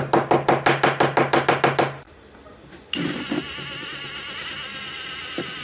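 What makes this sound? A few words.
hammer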